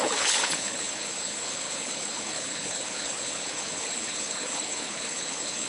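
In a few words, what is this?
water splashing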